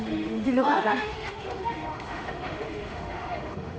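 A woman's voice close to the microphone for about the first second, then the chatter of people talking in the background.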